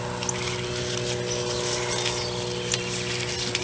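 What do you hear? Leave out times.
Grapevine leaves and canes rustling and crackling as they are handled and bent around a trellis wire, with scattered short clicks. A steady low hum runs underneath, and a few short high chirps come through.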